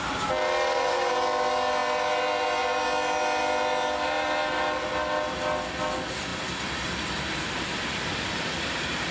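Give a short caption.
A freight train rolling past: steady wheel-and-rail rumble with clickety-clack from covered hopper cars and boxcars.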